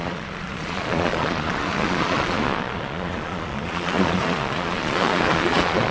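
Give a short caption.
Surf breaking and washing on a beach, swelling and easing several times, with wind on the microphone and a faint steady low hum underneath.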